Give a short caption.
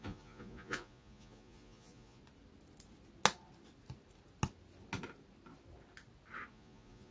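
Thin laser-cut wooden kit parts being snapped out of their sheets by hand: a handful of sharp cracks spread through.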